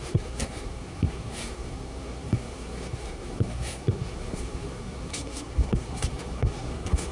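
Stylus drawing on a tablet's glass screen: light, sharp taps at irregular intervals, with a few faint swishes of pen strokes between them.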